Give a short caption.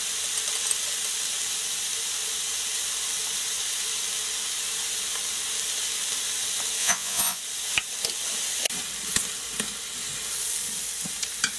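Diced vegetables frying in an Instant Pot's stainless steel inner pot, a steady sizzle.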